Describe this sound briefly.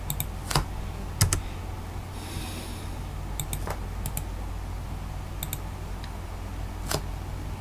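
Computer mouse and keyboard clicking while code is copied and pasted: about a dozen separate clicks at irregular intervals, some in quick pairs, over a steady low hum.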